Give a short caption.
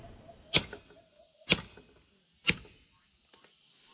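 Hand hammer striking a red-hot bolo (machete) blank on the anvil.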